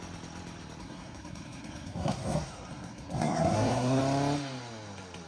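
Gas string trimmer engine idling, given a short blip of throttle about two seconds in, then revved high for about a second before the engine winds back down toward idle.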